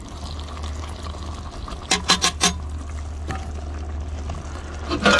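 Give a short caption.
Ground beef and chopped vegetables sizzling and bubbling in a cast-iron Dutch oven over charcoal briquettes as they are stirred with a metal spatula, over a steady low hum.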